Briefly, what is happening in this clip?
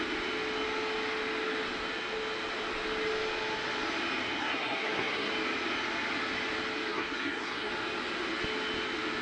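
Hair dryer blowing with a vacuum cleaner running faintly underneath: an even rush of air over a steady motor hum, unchanging throughout.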